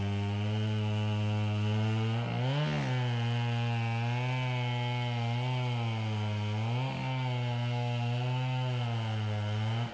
heiligenhaus, müllerbaum, motorsäge
baum zerteilung im frühjahr 07, mittags
project: :resonanzen - neanderland - soundmap nrw: social ambiences/ listen to the people - in & outdoor nearfield recordings, listen to the people
2 July 2008